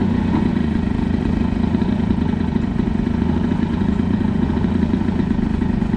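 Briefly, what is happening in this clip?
Moped's Polini 50cc two-stroke engine running hard on a top-speed run.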